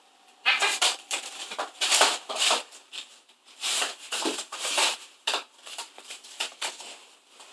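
Two cats playfighting on a coir doormat: a quick run of short scuffling and rustling noises that starts about half a second in, is busiest in the first half and thins out near the end.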